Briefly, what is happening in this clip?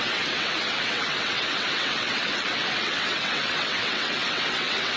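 Waterfall pouring down a rock face onto boulders: a steady, even rush of water that does not change.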